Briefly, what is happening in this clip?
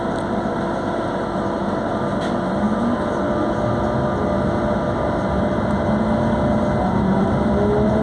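Electric commuter train.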